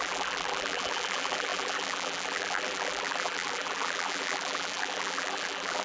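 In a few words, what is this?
river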